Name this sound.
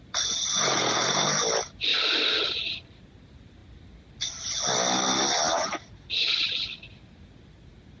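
snoring person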